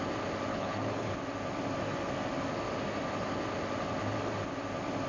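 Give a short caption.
Multi-nozzle 3D printer running while printing a part: a steady mechanical hum with a faint high whine.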